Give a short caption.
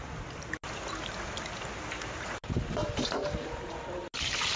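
Water splashing and sloshing in a stainless-steel basin as a whole fish is scrubbed clean by hand.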